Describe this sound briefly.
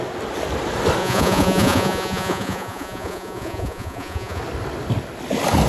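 Small waves breaking and washing along the foot of a concrete sea wall on a high tide, with wind buffeting the microphone.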